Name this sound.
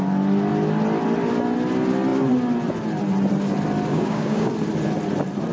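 sports car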